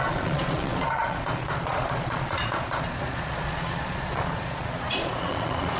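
Metal tongs and a ladle clinking and scraping against stainless-steel pots and bowls as stir-fried snails are scooped onto a plate. There is a quick run of clinks in the first three seconds, then two single knocks, the last one ringing.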